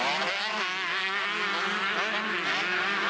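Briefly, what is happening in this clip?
Several two-stroke motocross bikes racing, their engines revving up and down again and again in overlapping pitches, over a steady low hum.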